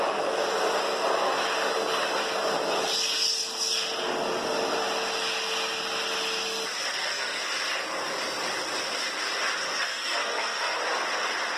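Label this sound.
pet dryer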